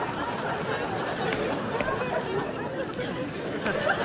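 Studio audience laughing and chattering, with a few short sharp clicks.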